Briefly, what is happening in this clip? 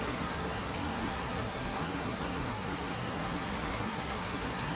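Steady, loud motor noise with a few faint held tones that drift slightly in pitch, running without a break.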